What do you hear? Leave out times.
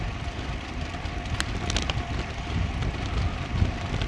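Wind buffeting an action camera's microphone on a bicycle climbing a road.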